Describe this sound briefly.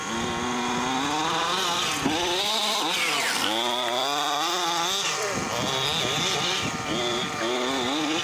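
Radio-controlled buggy's small two-stroke engine revving up and down again and again as the car is driven hard around a dirt track, with a high whine over the engine note.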